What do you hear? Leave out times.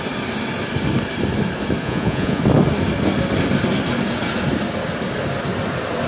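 Passenger train passing close by: the coaches' wheels rumble and clatter over the rails.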